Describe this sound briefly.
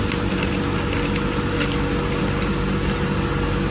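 Steady low hum inside a train carriage.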